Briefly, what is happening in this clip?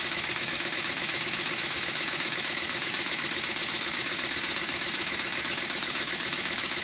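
Stuart triple expansion model steam engine running on compressed air: a steady, rapid, even pulsing hiss of exhaust air with the engine's mechanical running.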